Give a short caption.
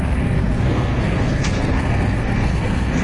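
A deep, steady rumble inside the passenger cabin of an AVE high-speed train running at high speed.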